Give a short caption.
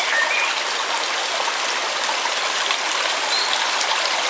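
A small stream running over rocks: a steady, even rush of water.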